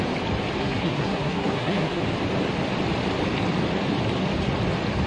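Steady wind buffeting the microphone outdoors, a continuous low rumble and rush with no separate events.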